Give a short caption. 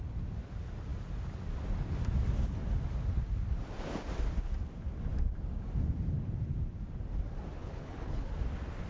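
Wind buffeting the microphone over the rush of waves breaking and water streaming along a sailboat's hull as it sails fast on the open ocean.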